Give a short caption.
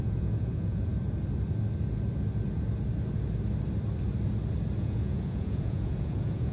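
Steady cabin noise inside an Embraer E175 on approach: the rush of airflow and the drone of its GE CF34-8E turbofan engines.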